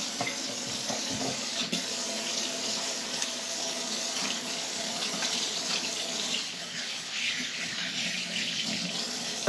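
Kitchen tap running steadily into a sink as hands are washed under it, then shut off abruptly near the end with a knock.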